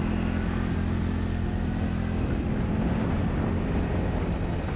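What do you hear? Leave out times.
Quad bike (ATV) engine running under way, its pitch shifting with the throttle over a steady rush of wind and ground noise.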